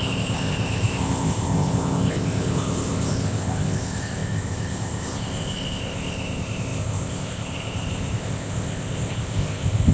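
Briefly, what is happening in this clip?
Steady high-pitched insect drone, typical of crickets.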